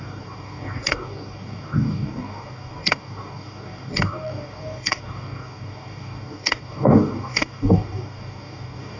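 Computer mouse button clicking: six sharp, separate clicks at uneven intervals, with a few duller, lower thumps between them, the longest just before the last click.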